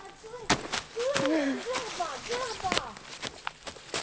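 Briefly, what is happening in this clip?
Footsteps crunching on dry fallen leaves and twigs, with several sharp snaps, under a quiet talking voice.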